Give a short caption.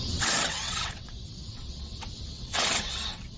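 A cordless driver spinning out the 8 mm hex-head bolts around the rim of a Yamaha X-max 300's drivetrain (CVT) cover, in about five short bursts with light clicks between.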